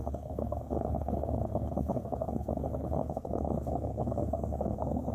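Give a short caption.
Bialetti moka pot gurgling and sputtering as it finishes brewing: a steady stream of small crackling pops, over the low, steady rush of the Coleman 400 camp stove's burner.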